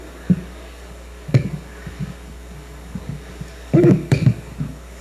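Lectern microphone being handled: a few scattered knocks and bumps, with a louder cluster of them about four seconds in, over a steady low hum from the sound system.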